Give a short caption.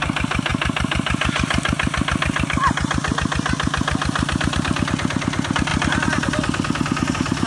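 Kubota two-wheel walking tractor's single-cylinder diesel engine running with a steady, rapid putter as it drives its steel cage wheels through deep paddy mud.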